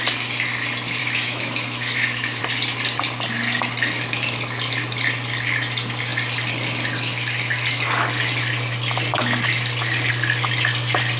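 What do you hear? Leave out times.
Water trickling down a shallow homemade clay channel, a steady hiss with scattered small drips and a few sharp clicks, over a steady low hum.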